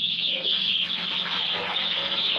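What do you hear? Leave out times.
A crowd of day-old Cobb 500 broiler chicks peeping without a break, many short, high, falling cheeps overlapping.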